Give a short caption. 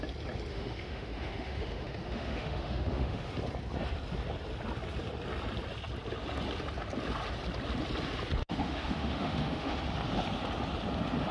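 Steady rushing noise of wind and moving water as a herd of water buffalo and cattle wades through a shallow river.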